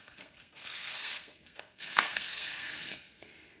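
A large sheet of paper being torn by hand in three long rips with short pauses between them.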